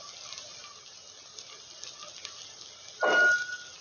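Onion-tomato masala frying in oil in a cooking pot, a soft steady sizzle with small crackles. About three seconds in, a brief metallic clink rings out once.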